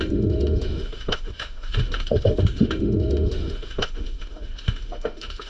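Underwater sound of a meagre, a croaker, grunting: two low rumbling grunts of about a second and a half each, separated by a short gap, over scattered small clicks in the water.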